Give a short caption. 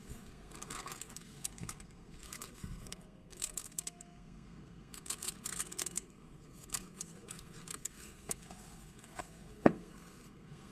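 Thin plastic wrapping crinkling in irregular bursts as it is handled around a sunglasses case.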